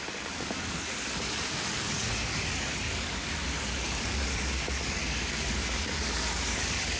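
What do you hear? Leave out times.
Heavy rain falling steadily, a constant even hiss.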